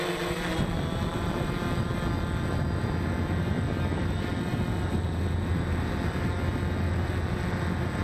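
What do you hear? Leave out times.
DJI Phantom quadcopter's motors and propellers whining close to the onboard camera's microphone, with rushing air.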